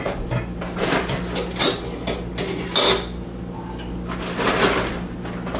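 Kitchenware being handled: scattered clinks and knocks of utensils and dishes, with the loudest clack about two and a half seconds in.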